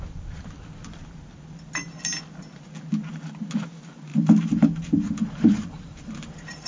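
Metal clinks and low knocks as the chrome piston rod of a John Deere 310D backhoe boom cylinder is pushed down into its barrel by hand, the sharpest clinks about two seconds in and near the end, over a steady low hum.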